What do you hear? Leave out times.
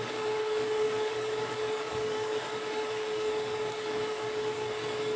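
A machine running steadily: a constant mid-pitched whine over a continuous noisy hum, with no change in speed.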